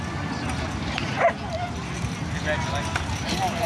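A dog barks once, short and loud, about one and a half seconds in, over outdoor background noise and faint voices.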